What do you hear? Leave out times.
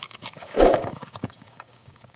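A leather bag being handled on a cutting mat.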